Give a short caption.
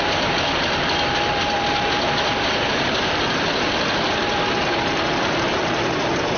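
British Rail Class 50 diesel locomotive 50049 Defiance running slowly past at close range. Its English Electric 16-cylinder diesel engine gives a loud, steady sound.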